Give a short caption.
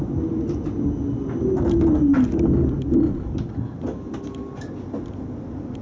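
Tram running along the street, heard from inside the driver's cab.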